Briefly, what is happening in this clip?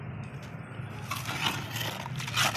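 Hand trowel scraping and scooping wet cement mortar and spreading it into a slab mould.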